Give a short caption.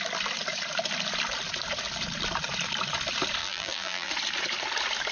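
Water running steadily down a small plastic gold sluice box over its green riffle mat, a continuous trickling pour.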